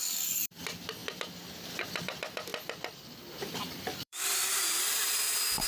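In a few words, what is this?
circular saw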